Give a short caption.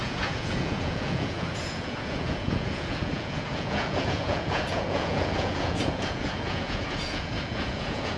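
KiwiRail train passing on the line, its wheels clicking over the rails.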